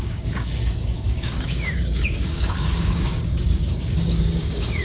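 Garden hose spraying water, a steady hiss, with a few short falling bird chirps.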